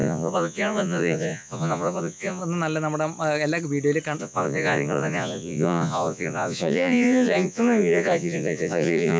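Men talking in Malayalam throughout, over a steady high-pitched drone of insects.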